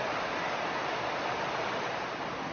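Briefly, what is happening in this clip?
Creek water rushing over rocks and a small cascade.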